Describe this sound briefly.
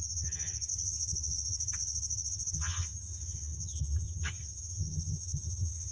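A steady high-pitched insect drone.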